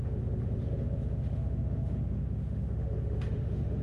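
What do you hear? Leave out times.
Fishing boat's engine running steadily, a loud low drone with a fast even throb.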